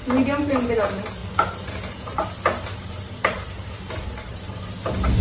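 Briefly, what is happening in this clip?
A wooden spatula stirs chopped onion, capsicum and tomato sizzling in ghee in a non-stick pan, with a few sharp scrapes against the pan.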